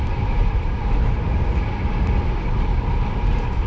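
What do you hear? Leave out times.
Wind rushing over the microphone of a camera mounted on a road bike ridden at speed, mixed with the tyres rolling on asphalt, with a steady hum running through it.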